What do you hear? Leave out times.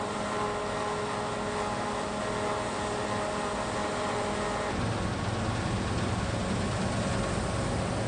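Claas Trion 720 combine harvester running under load while cutting winter barley: a steady drone of its Cummins engine and threshing machinery with several steady whining tones.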